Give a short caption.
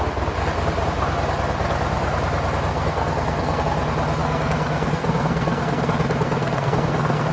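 2005 Harley-Davidson Ultra Classic's Twin Cam 88 V-twin idling steadily through an aftermarket SuperTrapp exhaust.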